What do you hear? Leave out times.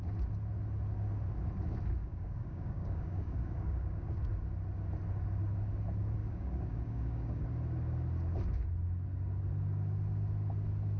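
Car driving on a highway, heard from inside the cabin: a steady drone of engine and tyres on the road.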